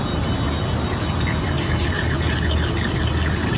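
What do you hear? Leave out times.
Suction unit of a BEST-1 cutting-coolant filtration machine running steadily with a low hum, drawing oily coolant emulsion and sludge up a hose.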